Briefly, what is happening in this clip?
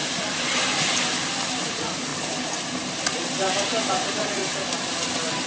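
Curry boiling and bubbling with a steady hiss in a kadai as pieces of fried fish are slipped into the gravy. A few sharp clicks come through the hiss.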